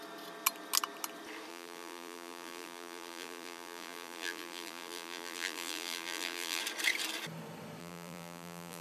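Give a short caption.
Irregular light metallic clicks, clinks and rattles as the steel parts of a handmade mini-oven rocket stove are handled: a tube slid into place, a hinged door worked.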